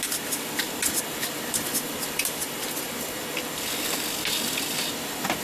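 Scattered light clicks and knocks from a wooden foundry sand riddle being handled over a molding flask, with a faint rustle of green sand in the middle. One sharper wooden knock comes a little before the end as the riddle is set down.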